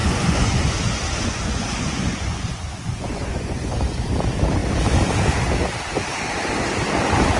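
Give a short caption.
Gentle ocean surf washing onto a sandy beach, with wind rumbling on the microphone.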